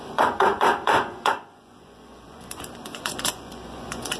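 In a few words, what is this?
utensil on bowl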